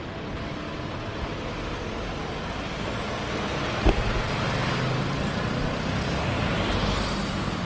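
A Mercedes-Benz Sprinter van driving off along the street, its engine and tyre noise mixed with road traffic. The noise swells from about halfway through and eases near the end, with a single sharp knock about four seconds in.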